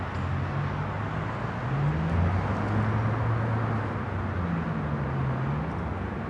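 Distant city traffic: a steady hum with the low drone of vehicle engines slowly rising and falling as they pass.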